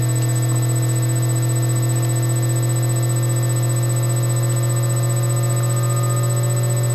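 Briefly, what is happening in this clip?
Steady low electrical hum with a thin high whine above it, and fainter tones underneath that drift slowly upward in pitch.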